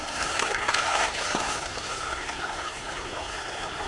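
Small stream trickling steadily, with a few light clicks about half a second in.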